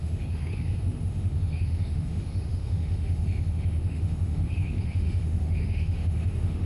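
Small birds chirping in short repeated runs over a steady low rumble.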